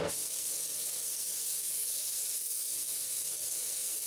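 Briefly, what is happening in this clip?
Steady air-handling noise with a low hum.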